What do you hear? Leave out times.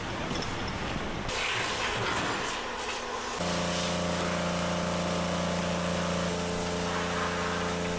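Metal engine parts, rocker arms among them, clinking and knocking against steel trays and a parts-washing basket in clusters of sharp clicks. Between these are long stretches of a steady low hum.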